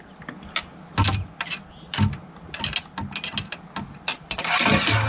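Scattered light clicks and knocks of a fishing rod being slid into a kayak's low rod storage, tapping against the plastic hull and fittings, with a denser clatter near the end.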